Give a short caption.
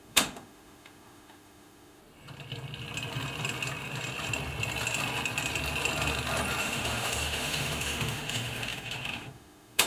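Hornby Dublo point solenoids clicking one after another as a route is set, each point throwing with a sharp snap.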